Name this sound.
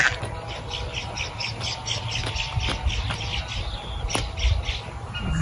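lamb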